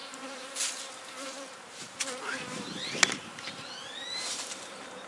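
Honey bees buzzing in flight around a hive with a swarm clustered at its entrance, a steady hum with bees passing close. A sharp tap stands out about three seconds in.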